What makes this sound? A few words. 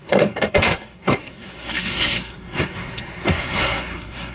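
power saw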